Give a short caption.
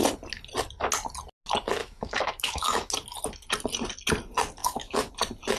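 Close-miked chewing of spicy pollack roe soup: a dense, irregular run of wet smacking, clicking mouth sounds as pollack roe and soft milt are chewed.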